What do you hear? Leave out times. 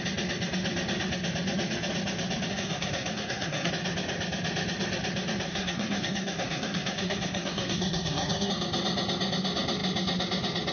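Steam traction engine working hard on the belt, its exhaust chuffing fast and evenly up the stack.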